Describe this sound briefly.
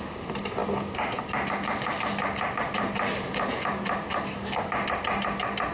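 A kitchen knife slicing a red onion on a plastic cutting board.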